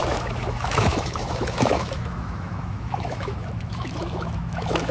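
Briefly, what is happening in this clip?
Shallow seawater splashing and sloshing around a wading golden retriever puppy.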